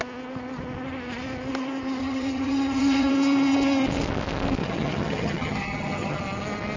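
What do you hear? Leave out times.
Radio-controlled racing boat's motor running flat out with a high steady whine. It grows louder and climbs in pitch as the boat approaches.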